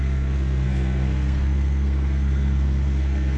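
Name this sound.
excavator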